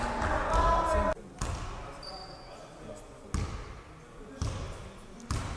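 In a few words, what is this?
basketball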